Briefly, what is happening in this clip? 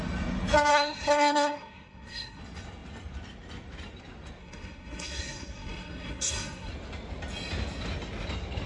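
GB Railfreight Class 66 diesel locomotives pass with their two-stroke V12 engines running, and a train horn sounds.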